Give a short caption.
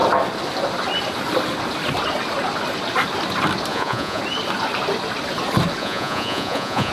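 Heavy hardwood posts knocking dully against each other and the ground as they are set down and shifted, several separate knocks over a steady rushing background noise.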